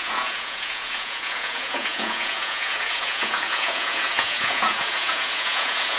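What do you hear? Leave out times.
Food frying in a pan, sizzling steadily, with a few light clicks as it is stirred.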